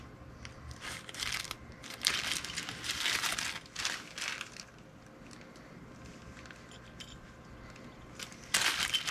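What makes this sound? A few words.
plastic bag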